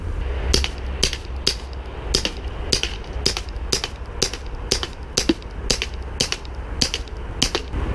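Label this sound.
BB gun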